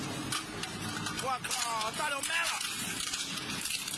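Industrial twin-shaft shredder running steadily, its cutter shafts turning with a low mechanical rumble and a few sharp clicks.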